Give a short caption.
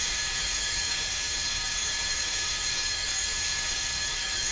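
Loud, steady static hiss with a buzzing electrical hum through it and no speech: a noise fault in the recording.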